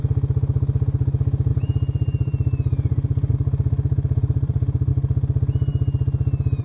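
A steady engine-like drone with a fast, even pulse runs throughout and is the loudest sound. Over it, twice, a bird of prey gives a long, down-slurred scream.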